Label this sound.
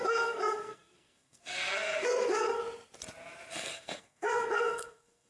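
dog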